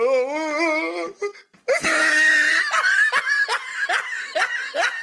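People laughing hard. A long wavering laugh comes first, then after a brief pause a louder burst and a run of quick, repeated laughs.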